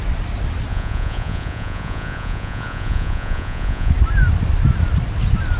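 A flock of terns calling, with short scattered call notes that start about two seconds in, over a low rumble of wind on the microphone.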